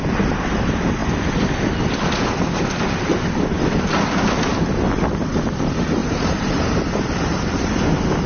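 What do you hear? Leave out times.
Wind rushing over the microphone of a moving motorbike, steady and loud, with road traffic running underneath.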